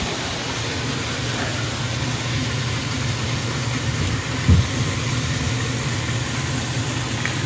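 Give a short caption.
Steady low motor hum under an even hiss.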